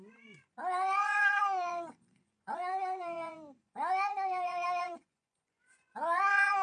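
Domestic cat meowing: a short, quiet meow, then four long, drawn-out meows, one after another with short pauses between them.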